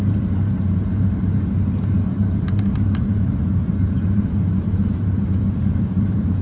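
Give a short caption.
Steady low rumble inside the cabin of an Airbus A350-900 taxiing on the ground, its engines at idle thrust, with a constant low hum running through it.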